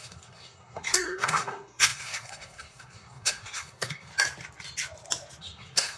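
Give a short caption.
A metal fork mashing soft fermented cassava (tapai ubi) in a stainless-steel bowl: repeated light clinks and scrapes of metal on metal.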